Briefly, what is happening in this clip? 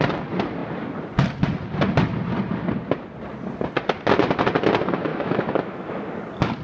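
A distant fireworks display, with aerial shells bursting in quick succession.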